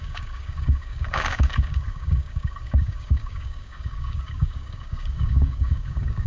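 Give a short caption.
A Welsh corgi falling into a shallow pool.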